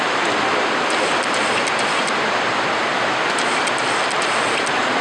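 Steady rush of flowing water: a small stream running over rocks into a pool, an even noise that holds at one level throughout.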